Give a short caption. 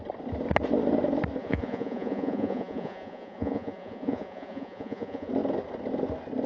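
Husqvarna TE 300 enduro motorcycle engine running at low revs as it picks its way over loose rock, with many sharp clattering knocks from the bike and stones.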